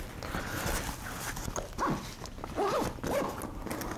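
Nylon backpack zipper pulled in a few short strokes, each giving a brief whirring zip, with fabric rustling as the pocket is worked open.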